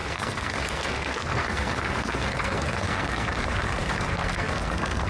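Crowd applauding: a steady patter of many hands clapping that sets in at once and holds, easing off near the end.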